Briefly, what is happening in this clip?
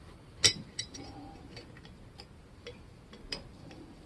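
A small screwdriver working a screw in a cast iron level, giving faint, scattered clicks.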